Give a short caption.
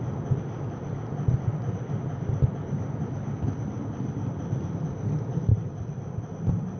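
H0-scale model train running along its track, heard from a camera riding on board.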